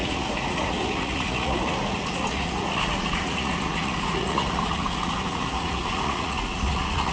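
Steady rushing noise like running water, with a low steady hum underneath.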